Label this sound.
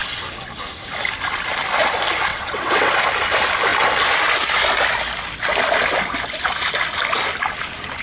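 dog splashing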